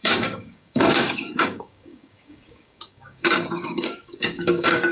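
Clicks and knocks from handling a Shimadzu ATX analytical balance's glass draft shield and weighing pan: a few separate knocks in the first two seconds, then a busier run of them in the second half.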